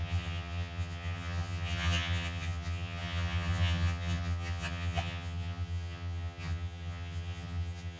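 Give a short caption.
Bicycle riding over a snow-covered road: a steady noise of tyres on packed snow with a low, gusty rumble of wind on the microphone and scattered sharp clicks and rattles.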